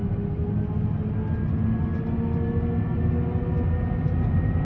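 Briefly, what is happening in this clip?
Fendt 826 Vario tractor heard from inside the cab: the six-cylinder diesel runs with a steady low rumble while the stepless Vario driveline whines, the whine rising smoothly in pitch as the tractor gathers speed.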